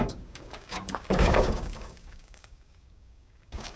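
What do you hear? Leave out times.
Rusty steel hood of an old Ford pickup being opened.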